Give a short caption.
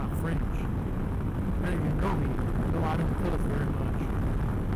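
Can-Am Spyder F3 cruising at highway speed: a loud, steady rumble of engine and wind noise.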